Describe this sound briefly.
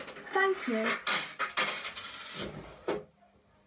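Coins clattering and clicking as they drop through a kiddie ride's coin mechanism.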